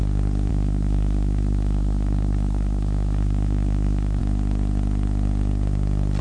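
A steady low electrical hum made of several even tones, over a faint hiss.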